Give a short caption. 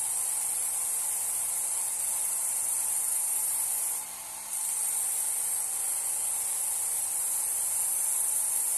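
Work Sharp belt knife sharpener running at its lowest speed, its fine abrasive belt grinding a steel knife edge in a steady hiss over the motor's hum.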